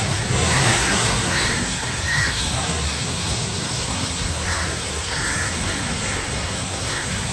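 Crows cawing repeatedly in short harsh calls at irregular intervals over steady outdoor background noise, with a short rush of noise about half a second in.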